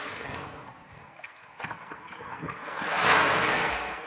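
Small waves breaking and washing up a sandy shore, one wash swelling to its loudest about three seconds in and then drawing back. A few faint clicks come in the quieter stretch before it.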